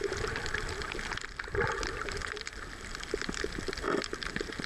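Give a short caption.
Underwater reef sound: a steady watery hiss full of crackling clicks and pops, among them the crunching of a parrotfish biting and scraping coral with its beak.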